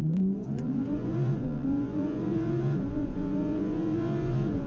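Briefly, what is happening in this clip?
Lamborghini Huracán Evo's naturally aspirated V10 heard from inside the cabin under hard acceleration.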